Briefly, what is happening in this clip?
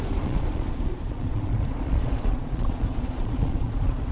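Twin outboard motors running steadily, with wind buffeting the microphone and water rushing past the hull.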